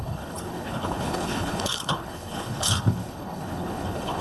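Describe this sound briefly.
Ratcheting box-end wrench turning the tension bolt of a mobile home tie-down anchor.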